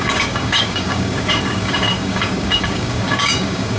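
Light metallic clicks and clinks, about a dozen at uneven intervals, from a hand tool chasing the boogered-up threads of a carburetor mounting bolt hole in an aluminum Offenhauser intake manifold.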